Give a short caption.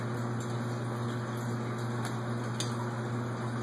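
Steady low hum with a few soft handling sounds and sharp light clicks, as small toy pieces are handled.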